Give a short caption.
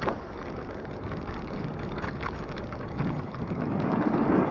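Electric scooter riding along a street: steady road and wind noise from the wheels and the moving microphone.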